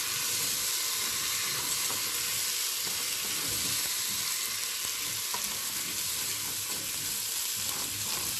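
Dry rice and brown lentils being stirred with a wooden spoon in a steel pot of hot oil: a steady sizzle with the grains rustling and scraping against the pot as they toast.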